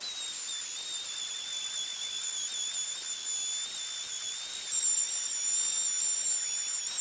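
Random orbital sander, with a dust hose attached, running on an epoxy-filled barnwood tabletop: a steady hiss with a high, wavering whine. It starts abruptly, gets louder about five seconds in, and cuts off suddenly near the end.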